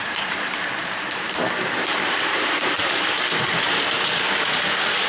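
Hornby OO-gauge model GWR Castle Class locomotive running along the layout track: a steady whirring hiss with scattered sharp clicks, growing gradually louder as it comes closer.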